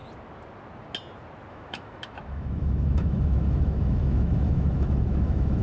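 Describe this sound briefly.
A few light clinks of tools at a wheel.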